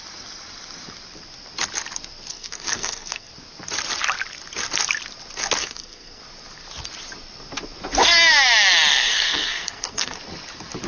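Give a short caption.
Fishing cast and retrieve with a spinning rod.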